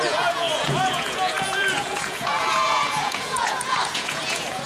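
Many overlapping voices of children and spectators calling and chatting at a youth football game, with no single clear speaker.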